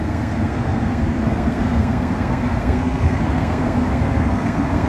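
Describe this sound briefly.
Montreal Metro AZUR rubber-tyred train heard from inside the car.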